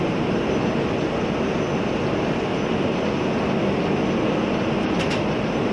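Steady low roar of distant jet aircraft noise at an airport, with a few faint clicks near the end.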